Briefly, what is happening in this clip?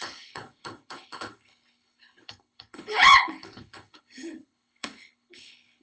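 A ping pong ball bouncing on a hard floor, the bounces coming quicker and fainter as it settles.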